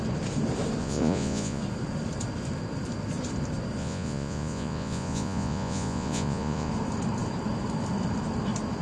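Steady running noise of a Hokuriku Shinkansen bullet train at speed, heard inside the passenger cabin: an even low rumble and hiss, with faint ticks and a brief swell about a second in.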